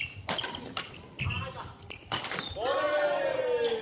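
Badminton play on a wooden gym floor: sharp racket-on-shuttlecock hits and thuds and squeaks of shoes in the first couple of seconds. Then a long, drawn-out shout that slowly falls in pitch as the rally ends.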